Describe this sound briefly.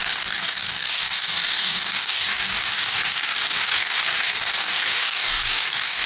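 Thick-cut bacon sizzling in hot olive oil in an iron frying pan.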